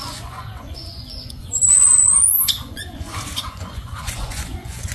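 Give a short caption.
Birds chirping and squawking now and then.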